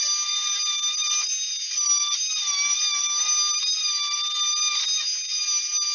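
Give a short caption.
Oscillating multi-tool (oscillating saw) cutting the ribs off a plastic bucket, running with a steady high whine.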